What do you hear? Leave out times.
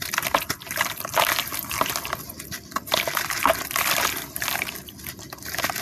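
Hands crumbling a dry, sandy block into a basin of water: irregular gritty crunching and crackling, with splashes and drips as pieces break off and fall in.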